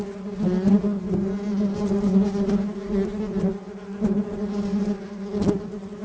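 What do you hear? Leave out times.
A honeybee colony buzzing on the comb: a steady, many-winged hum with its pitch near 200 Hz and overtones above, swelling and dipping in loudness.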